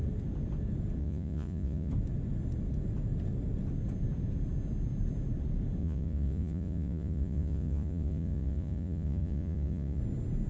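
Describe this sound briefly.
Steady low rumble of a jet airliner's engines and airflow, heard inside the passenger cabin during descent.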